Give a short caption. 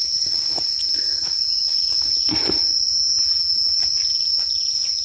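A steady, high-pitched insect drone with scattered light ticks and rustles.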